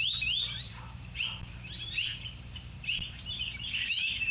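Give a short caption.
Small songbirds chirping and singing, mostly quick downward-sliding notes.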